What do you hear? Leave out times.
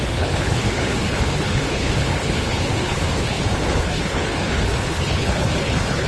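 A fast-flowing river rushing over white-water rapids, a steady, unbroken sound of water.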